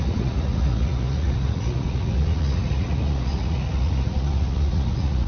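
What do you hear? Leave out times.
Motor vehicle engine running with a steady low rumble.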